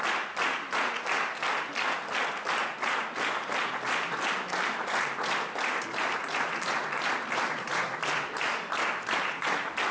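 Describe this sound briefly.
An audience applauding in a hall.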